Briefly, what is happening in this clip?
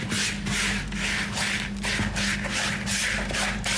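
A hand squeezing and rubbing softened butter and sugar in a plastic mixing bowl, creaming them together.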